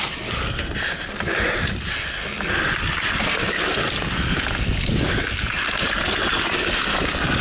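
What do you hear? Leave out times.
Mountain bike ridden fast down a rough dirt singletrack: tyres rolling over dirt and roots, with a constant clatter of knocks and rattles from the bike as it takes the bumps, heard from a camera on the rider.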